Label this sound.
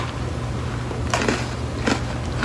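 chewing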